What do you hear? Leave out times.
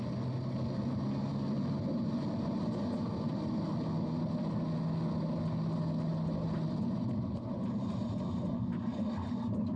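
Lada car driving on tarmac.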